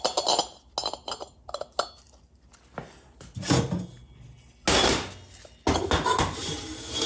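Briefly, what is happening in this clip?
Steel transmission parts, a Ford 4R100 sun gear and its sheet-metal sun shell, clinking and clanking as they are handled, fitted together and set down on a metal bench. Irregular metallic knocks come throughout.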